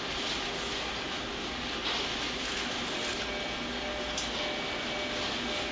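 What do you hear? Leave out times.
Steady machinery din of a car assembly line.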